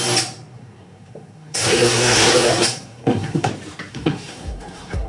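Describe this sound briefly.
Cordless drill driving screws down into the floor sheeting.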